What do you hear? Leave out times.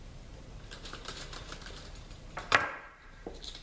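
Light clicks and taps of a wheel nut wrench and a scale RC wheel being handled as the wheel nut comes off.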